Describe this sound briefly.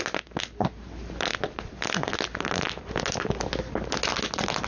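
A dog biting and mauling an air-filled plastic bottle knotted inside a sock, the plastic crackling and crunching in sharp, irregular crackles.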